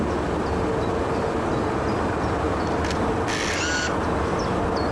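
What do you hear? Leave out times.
Outdoor ambience on an old camcorder's microphone.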